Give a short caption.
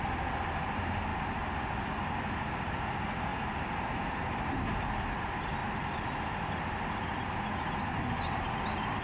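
Tata Hitachi 200-class hydraulic excavator's diesel engine running under load as the machine crawls on its tracks up onto a low-bed trailer deck.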